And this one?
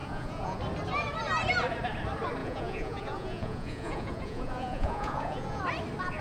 Soundscapes > Urban
250731 175435 PH Lively afternoon in Filipino suburb
Lively afternoon in a Filipino suburbs. I made this recording during a pleasant afternoon, from the terrace of a house located at Santa Monica Heights, which is a costal residential area near Calapan city (oriental Mindoro, Philippines). One can hear kids and teen-agers playing ball on the playground of the subdivision. In the background, some cicadas, birds chirping, and on the right side of the scene, people chanting for the Holy Mass held in the nearby seminary. On the left, one can also hear an entertainer talking in a microphone to comment a basket-ball contest taking place further. From time to time, few vehicles (mostly motorcycles) pass by. At #5:05, the bell from the nearby church starts ringing. And at #8:10, one can hear the fog horn of a ship leaving the harbour of the city. Recorded in July 2025 with a Zoom H6essential (built-in XY microphones). Fade in/out applied in Audacity.